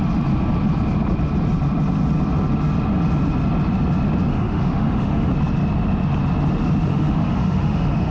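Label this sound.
motorcycle engine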